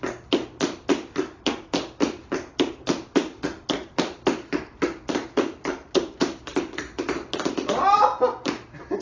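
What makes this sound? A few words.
tap shoes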